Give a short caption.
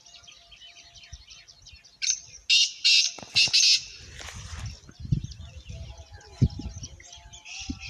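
Small birds chirping.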